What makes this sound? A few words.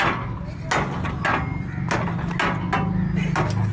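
seesaw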